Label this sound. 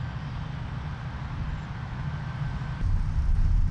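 golf club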